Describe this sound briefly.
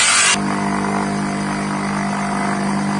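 Electric grinder motor running with a steady hum.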